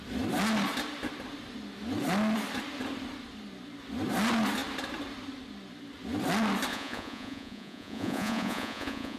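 A Lamborghini Huracán's naturally aspirated V10 on its stock exhaust is blipped five times while stationary, about every two seconds. Each rev climbs quickly and drops back to a steady idle.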